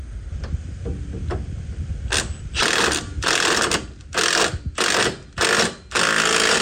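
Impact wrench hammering in six or seven short trigger bursts, starting a little under two and a half seconds in, the last burst the longest, as it snugs up a 15 mm bolt.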